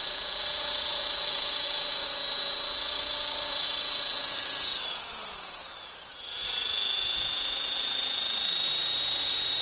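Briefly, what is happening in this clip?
Electric Belt CP collective-pitch RC helicopter hovering low, with a steady high-pitched whine from its motor and rotors.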